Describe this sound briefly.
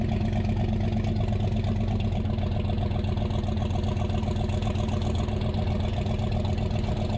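Twin-turbo big-block Chevy V8 in a C10 drag truck idling steadily.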